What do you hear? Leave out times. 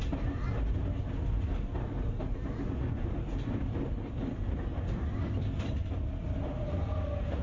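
Tokyu 9000 series electric train with early Hitachi GTO-VVVF traction control running: a steady low rumble of wheels on rail with rail-joint clicks.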